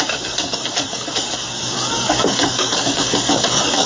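Wire whisk beating pudding in a stainless steel bowl, its wires clicking irregularly against the metal.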